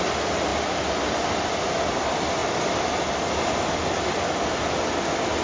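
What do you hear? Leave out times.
Freight train of rail tank wagons passing close by: the steady noise of the wheels running on the rails.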